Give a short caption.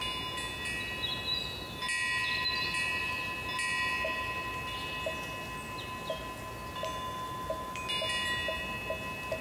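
Korean temple eave bell (pungyeong) swinging in the wind.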